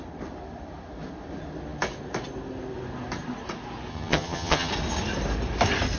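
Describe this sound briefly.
A 71-619KT tram car approaches and passes close by, its wheels clicking sharply over the rail joints.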